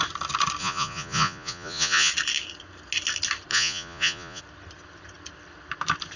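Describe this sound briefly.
Small screwdriver driving the screws back into an Acer Aspire 3 laptop's plastic bottom cover.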